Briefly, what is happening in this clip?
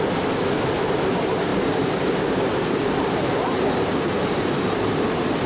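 Steady, even rush of a waterfall and river water pouring over rocks into a pool.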